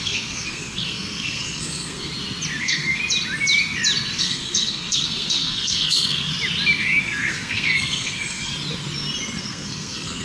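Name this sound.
bird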